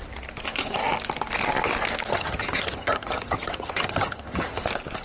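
Gift wrapping and a gift bag being crumpled and torn open by hand: a dense, irregular run of crackles and rustles.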